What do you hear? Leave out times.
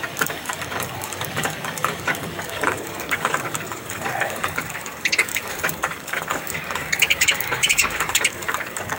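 Budgerigars pecking seed from a dish, with scattered faint clicks and a few short chirps.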